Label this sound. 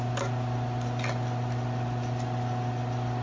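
hum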